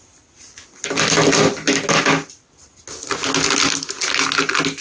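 Plastic Ecoline brush-pen markers clattering against each other as handfuls are pulled from a pouch and dropped onto the table, in two bursts of rapid clicking, about a second in and again about three seconds in.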